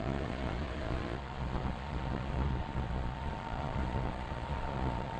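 Outboard motor of an aluminum motorboat running at speed, a steady hum whose pitch steps up about a second in. Wind buffets the microphone and water rushes past the hull.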